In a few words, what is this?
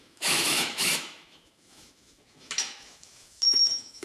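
impact driver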